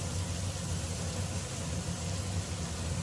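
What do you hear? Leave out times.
Marinated beef strips and butter sizzling steadily in a nonstick frying pan, over a steady low hum.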